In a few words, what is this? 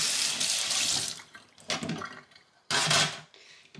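kitchen faucet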